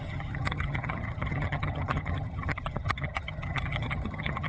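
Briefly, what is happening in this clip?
Yamaha Grizzly 700 ATV's single-cylinder engine running under load as it churns through muddy water, muffled by a waterproof camera housing.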